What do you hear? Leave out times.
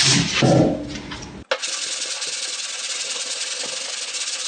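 Longboard sanding block rubbed back and forth over body filler on a car's steel front fender.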